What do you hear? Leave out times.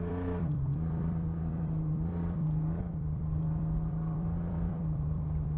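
1997 Chevy S10 SS's 4.3-litre Vortec V6 heard from inside the cab during an autocross run, revving up and falling back over and over as the truck accelerates and lifts off.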